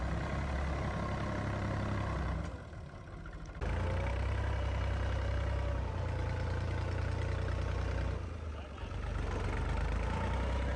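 Al-Ghazi tractor's diesel engine running steadily while the tractor works a rear scraper blade through a mound of earth. There are two short quieter spells, one about two and a half seconds in and another about eight and a half seconds in.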